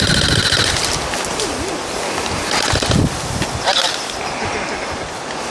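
Airsoft gun firing full-auto: a rapid burst of sharp shots lasting about a second, then two shorter bursts about two and a half and three and a half seconds in.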